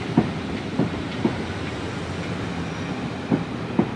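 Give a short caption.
Railway carriages rolling past on the track: sharp wheel clicks in close pairs as each bogie crosses a rail joint, over a steady rolling rumble.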